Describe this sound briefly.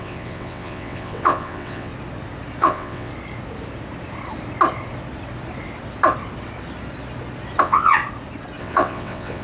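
Watercock calling.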